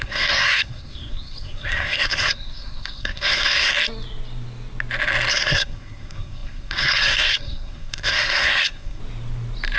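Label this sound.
knife scraping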